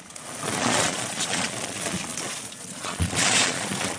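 Woven plastic bulk bags rustling and crinkling as they are dragged off a load, in two loud bursts, about a second in and again near the end. A short dull thump comes just before the second burst.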